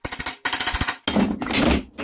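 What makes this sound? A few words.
power tool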